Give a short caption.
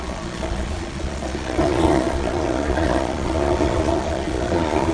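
Aquarium air stone bubbling steadily over a low pump hum.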